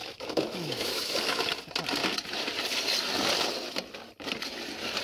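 A heap of freshwater clam shells clattering and grinding against each other and a steel basin as a hand scoops through them.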